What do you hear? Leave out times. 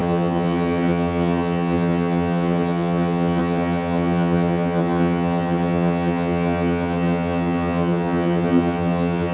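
A steady mechanical hum with a few faint, constant whining tones over a low rumble and hiss.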